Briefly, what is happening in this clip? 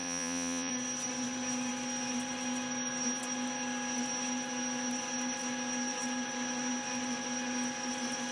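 Manual lathe running while a tailstock-mounted carbide form tool cuts an RTJ ring groove into Inconel: a steady whine of several constant tones over a hiss of cutting noise, with no change in speed.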